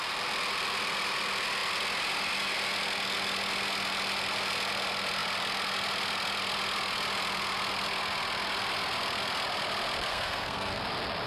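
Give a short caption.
Light turbine helicopter of the Hughes 500 type hovering close overhead.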